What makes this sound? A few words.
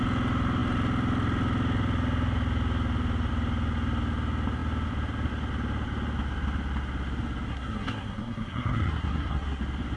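motorcycle engine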